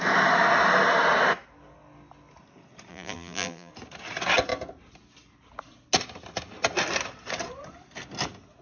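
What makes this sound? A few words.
VCR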